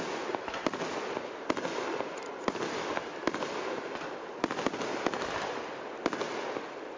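Fireworks display: aerial shells bursting in irregular sharp bangs, roughly one a second, over a continuous dense crackle.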